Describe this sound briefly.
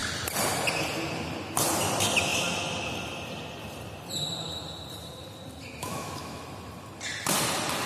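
Doubles badminton rally.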